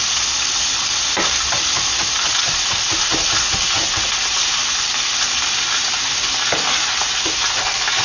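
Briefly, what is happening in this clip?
Chicken breast steaks sizzling steadily in a frying pan, with a few sharp knife knocks on a cutting board as green onion is chopped.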